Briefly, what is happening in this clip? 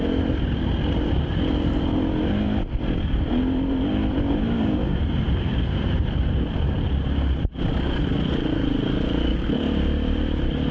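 Husqvarna FE 250 enduro motorcycle's single-cylinder four-stroke engine running under way on a dirt trail, picked up from the rider's helmet. The engine note rises and falls with the throttle throughout.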